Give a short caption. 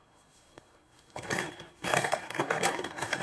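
Metal sockets and bearings clinking and rattling in a plastic parts tub as a hand rummages through it.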